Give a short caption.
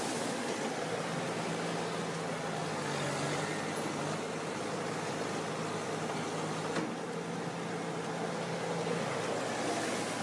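Olive harvester running at work: a loud, steady drone of engine and machinery with a low hum underneath.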